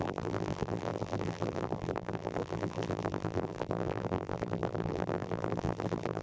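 Wind noise on the microphone of a camcorder carried on a moving bicycle: a loud, rough rushing that flutters rapidly in level.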